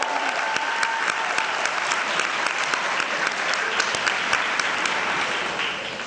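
Audience clapping and cheering in a hall, with a few high shouts in the first second or two. The clapping dies away near the end.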